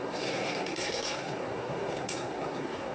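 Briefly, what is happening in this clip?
Plastic parts and joints of a 1/60 Perfect Grade Gundam Mk-II model kit clicking and crackling faintly as they are moved by hand.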